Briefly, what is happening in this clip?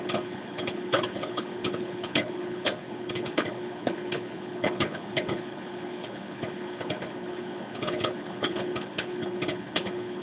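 Microwave popcorn bag popping inside a running microwave oven: many sharp, irregular pops over the oven's steady hum.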